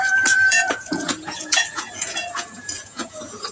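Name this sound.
rooster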